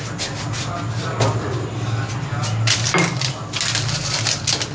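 Kitchen containers and utensils being handled: soft clicks, a sharper knock about three seconds in, then a quick run of small clicks and rustles, over a low steady hum.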